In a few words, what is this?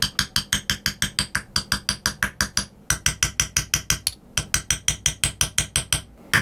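hammer and chisel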